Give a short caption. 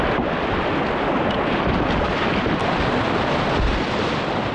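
Whitewater of a class II–III creek rapid rushing and splashing around a kayak running it, a steady dense rush of water with a couple of brief sharper splashes.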